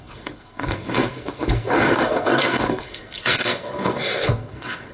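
K'nex plastic pieces being handled and fitted together: scattered clicks, rattles and rubbing, with knocks on a wooden tabletop. The loudest is one sharp click about three and a half seconds in.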